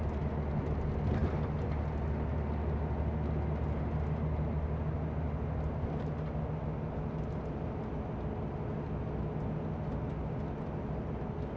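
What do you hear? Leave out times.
Scania K124 coach's six-cylinder diesel engine running on the road with tyre and road noise, heard from inside the passenger cabin.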